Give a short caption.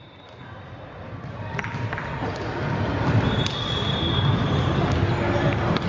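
Basketball dribbled and bouncing on a hardwood gym floor during a children's game, with many voices from players and spectators echoing in the hall.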